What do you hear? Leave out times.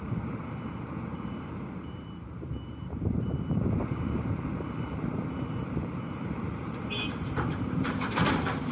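Hidromek HMK 300 LC-3 crawler excavator running under load.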